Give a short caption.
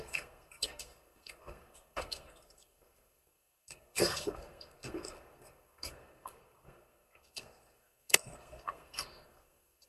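Eating noises from two people eating rice and egg curry by hand: irregular short wet clicks and smacks of chewing and mouth sounds.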